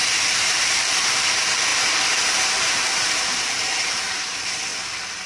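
Boiling water hitting rice toasted in hot oil in a saucepan: a loud hiss and sizzle as the water flashes to steam, slowly dying down as it settles into bubbling.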